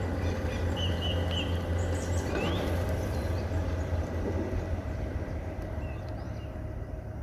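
Outdoor ambience: a steady low rumble, with a small bird chirping a few times, and a single knock about two and a half seconds in. The rumble fades a little toward the end.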